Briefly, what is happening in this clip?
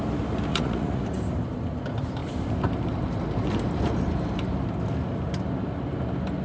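Heavy truck driving on the highway, heard from inside the cab: a steady engine drone with road noise, and a few sharp clicks or rattles.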